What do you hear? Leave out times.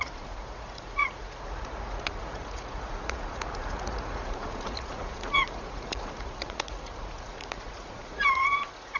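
Bald eagle calling: two bouts of short, high, repeated chirping notes.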